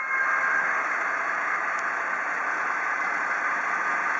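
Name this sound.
siren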